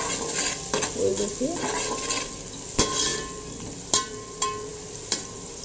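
Thinly sliced onions sizzling as they fry in hot oil in an aluminium pot, stirred with a metal spatula. A few sharp clicks of the spatula against the pot sound in the second half.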